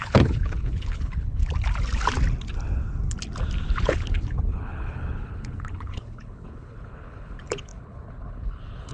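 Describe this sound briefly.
Water splashing and sloshing beside a kayak as a hooked ladyfish thrashes at the surface while being landed and unhooked, over a steady low rumble, with scattered clicks and knocks.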